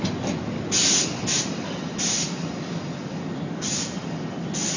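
Compressed air hissing from a Tobu Noda Line electric train's brakes as it stops: five short hisses over a low running rumble, the first, about a second in, the loudest, and the last, near the end, lasting about half a second.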